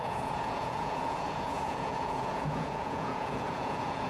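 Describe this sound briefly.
Steady running noise inside a Kawasaki C751B metro train car in motion, with a constant high-pitched whine over it.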